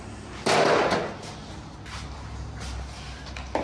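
A single sharp clatter of tools being handled at the engine stand, dying away within half a second, followed by a faint click near the end.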